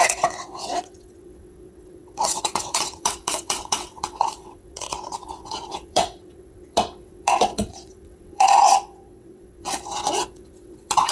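Butter knife scraping tomato paste out of a small metal can: irregular scrapes, knocks and clinks of the knife against the can. A faint steady hum runs underneath.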